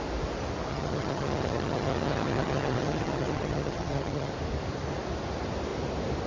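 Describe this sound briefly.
Ocean surf breaking and washing up a sandy beach, a steady rush that swells louder a few times as waves come in.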